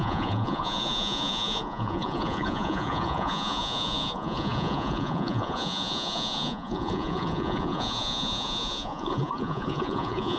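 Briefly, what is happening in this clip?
Scuba diver breathing through a regulator underwater.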